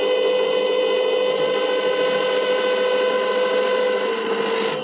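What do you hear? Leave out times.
Bosch PBD-40 drill press motor running with a steady whine.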